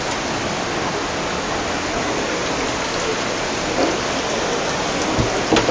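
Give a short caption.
Steady rushing noise of heavy rain and floodwater.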